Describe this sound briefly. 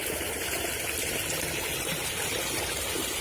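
Shallow muddy water running steadily through a narrow cut in a mud bank, a continuous trickling rush.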